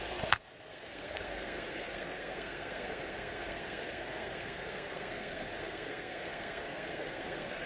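Steady, even rushing noise outdoors, with a couple of sharp clicks about half a second in, after which the noise briefly drops away and swells back.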